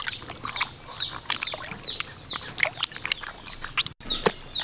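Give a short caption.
Chickens clucking and a rooster crowing, over a dense high chirping, with a couple of sharp knocks late on.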